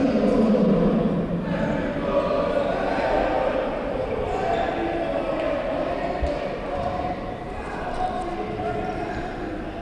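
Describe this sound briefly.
Reverberant sports-hall ambience of players' and spectators' voices.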